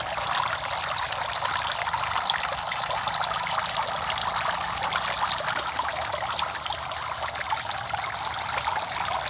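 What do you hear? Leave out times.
Thin jets of water from clay-pot fountains falling into a shallow pond, a steady trickling splash.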